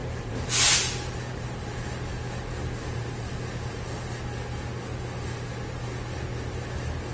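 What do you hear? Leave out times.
Cake batter being scraped from a plastic mixing bowl into a springform pan with a silicone spatula.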